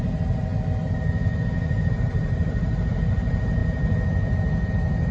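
Helicopter in flight heard from inside the cabin: a steady engine and rotor rumble with a constant high whine over it.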